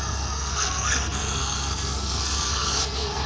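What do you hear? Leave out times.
Electric radio-controlled truck running on a 2S LiPo across grass.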